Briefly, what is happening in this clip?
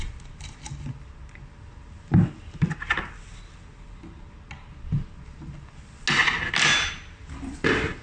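Scattered handling noises.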